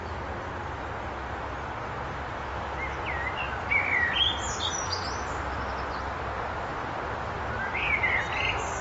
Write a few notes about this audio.
abundance of birds in the branches above me. chirps resonating from all directions.